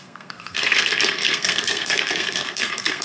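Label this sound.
ice in glass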